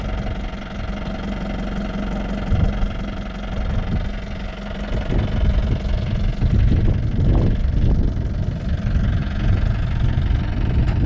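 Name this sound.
jeep engine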